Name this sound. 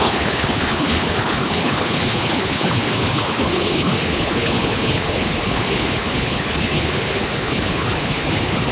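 waterfall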